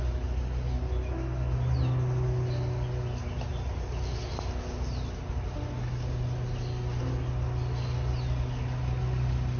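A steady low hum with faint, short bird chirps now and then, and a single faint click about halfway through.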